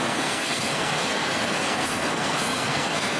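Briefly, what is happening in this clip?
Intermodal freight train cars, carrying trailers and double-stacked containers, rolling past close by: a steady loud rumble of steel wheels on rail, broken by repeated clacks.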